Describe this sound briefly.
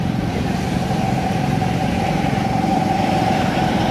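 An engine running steadily.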